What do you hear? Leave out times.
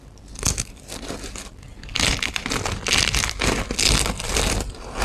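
Hands crushing dry carved soap.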